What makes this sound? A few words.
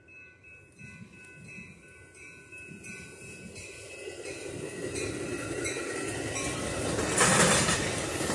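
commuter train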